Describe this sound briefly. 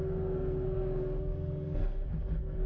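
Cat 289D3 compact track loader's diesel engine running steadily under load, heard from inside the cab, with a steady whine over the low engine rumble.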